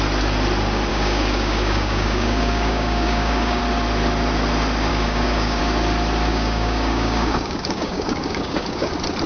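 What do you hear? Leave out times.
Small Honda four-stroke outboard motor on a dinghy running under way.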